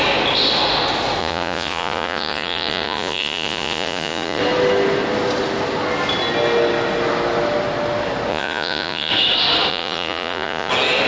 Pardubice Train Station, Pardubice, Česko - Pardubice Train Station
Recorded as part of the graduation work on sound perception.